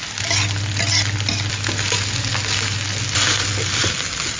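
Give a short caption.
Rice and greens sizzling in a hot wok while a metal spatula stirs and scrapes against the pan.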